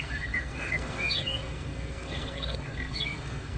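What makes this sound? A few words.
bird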